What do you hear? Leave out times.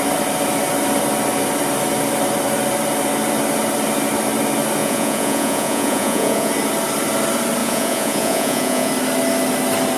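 Hyundai Wia KBN-135 CNC horizontal boring and milling machine running.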